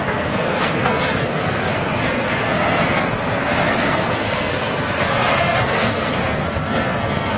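Intermodal freight train of double-stack container well cars rolling past at a steady pace: a continuous rumble of steel wheels on rail, with scattered clicks.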